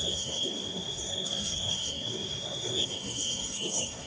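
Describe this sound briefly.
High-speed dental air-turbine handpiece with a diamond bur whining as it cuts a typodont tooth for an abutment preparation, its high-pitched whine wavering slightly in pitch.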